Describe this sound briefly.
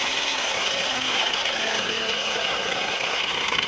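Evolution chop saw finishing its cut through a strip of steel.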